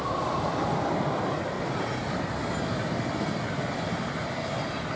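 Intercity train hauled by a DB class 101 electric locomotive passing close by: a steady loud rush of wheels on the rails as the coaches go past, fading near the end.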